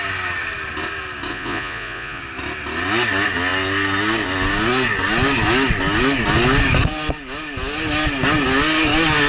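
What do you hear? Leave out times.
Enduro dirt bike engine revving up and down again and again under changing throttle, with a few sharp knocks from the bike jolting over rough ground.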